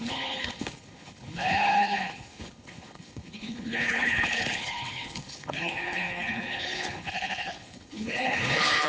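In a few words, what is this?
sheep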